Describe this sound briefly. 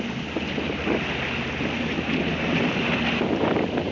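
Water rushing and splashing along the hull of a sailboat heeled under sail, with steady wind buffeting the microphone.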